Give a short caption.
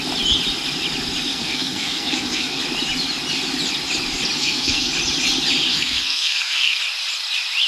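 Forest birds chirping and calling thickly and without a break, over a steady high tone.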